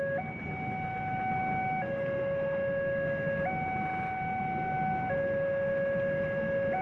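Railway level-crossing warning alarm sounding a two-tone signal, switching between a lower and a higher tone about every second and a half. Under it is the low rumble of the Argo Wilis passenger train passing the crossing in heavy rain.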